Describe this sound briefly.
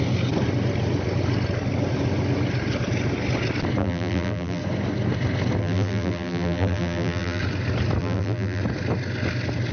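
Diesel locomotives hauling a train at speed, heard from on board: a steady low engine drone under a continuous rattle of the running train.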